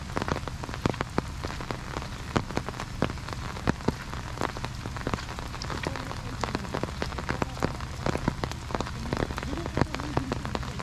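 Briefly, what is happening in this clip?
Steady rain falling on an umbrella overhead: an even hiss with many sharp, irregular drop taps.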